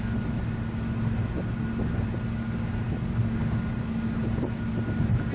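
Steady road and engine drone inside the cabin of a moving car, with a low hum held level throughout. A few light clicks about four and a half seconds in.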